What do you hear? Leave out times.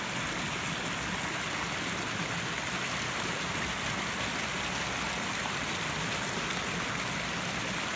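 Floodwater pouring over a small overflow weir: a steady, unbroken rush of water.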